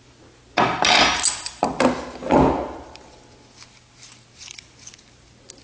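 Small metal parts clattering and clinking against each other and a hard surface: four or five sharp, ringing knocks starting about half a second in, followed by a few faint light clicks.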